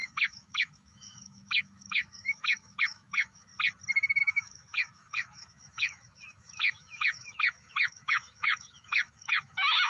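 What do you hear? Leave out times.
Bush quail calls played back as a hunting lure.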